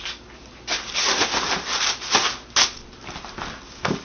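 Black wrapping paper rustling and crinkling in a cardboard shoe box as it is pulled back from a pair of sneakers, in a few short bursts, with a sharp tap near the end.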